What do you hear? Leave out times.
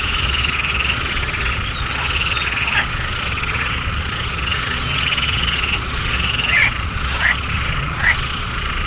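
A chorus of swamp frogs calling: a steady, dense layer of calls underneath.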